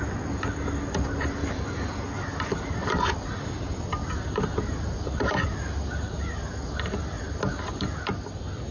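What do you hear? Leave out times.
A screwdriver prying at the lid of a metal wood-stain can: a few sharp metal clicks and knocks.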